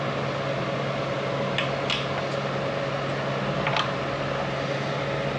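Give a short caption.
Hand tools and metal parts of a Ford 10R140 transmission clinking and tapping at irregular moments during bench assembly.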